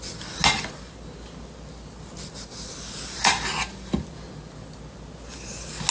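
Knife slicing down through a block of soaked floral foam in three strokes, each a short scraping hiss ending in a sharp click.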